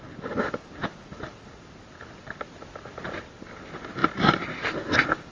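Footsteps crunching and scuffing in short irregular clusters, one spell about half a second in and a louder one about four seconds in.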